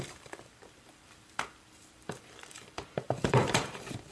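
Sticky fluffy slime of glue, shaving cream and borax squishing under fingers in a plastic tub as it is kneaded: a few faint wet clicks, then a louder run of squelches about three seconds in. The slime is still sticky, part-way through being activated with borax.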